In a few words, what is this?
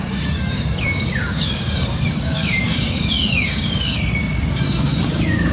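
animal calls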